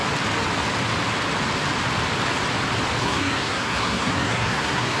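Hot spring creek water cascading nearby: a steady, even rush of falling water.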